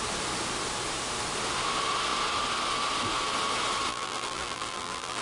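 HP dv6 laptop's cooling fan running as the computer restarts: a steady hiss that grows a little louder about two seconds in, with a faint whine coming up at the same time.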